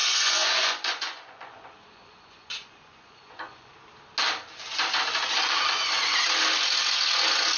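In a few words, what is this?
drill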